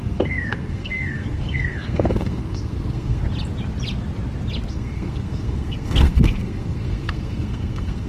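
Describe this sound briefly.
Small songbirds chirping now and then.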